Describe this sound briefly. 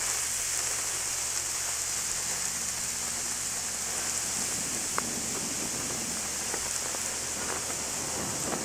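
Burning titanium powder hissing and crackling as FEM-12 SC liquid extinguishing agent is sprayed onto it, throwing off steam.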